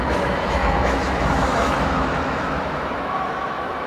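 Steady background ambience of a large roofed stadium: a low rumble with faint, indistinct crowd noise, easing slightly in the second half.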